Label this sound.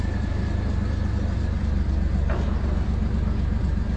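forklift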